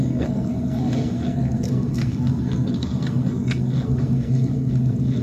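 Crisp tortilla chips of nachos being bitten and chewed close up: irregular crunches all through, over a steady low hum.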